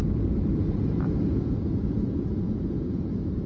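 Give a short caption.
Boeing 737 jet engines in reverse thrust during the landing rollout on a wet runway, heard from inside the cabin as a loud, steady low rumble.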